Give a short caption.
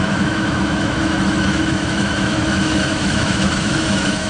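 John Deere 9900i self-propelled forage harvester chopping maize at full working speed, its engine and chopper giving a loud, steady mechanical drone with several held tones. The tractor hauling the silage wagon runs alongside.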